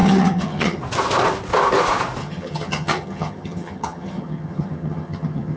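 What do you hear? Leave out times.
Grey PVC drain pipes and fittings being handled on a concrete floor.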